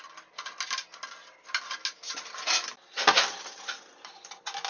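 Small wire cutters snipping steel wire into short spoke pieces: a run of irregular sharp metallic snips and clinks, the loudest about three seconds in.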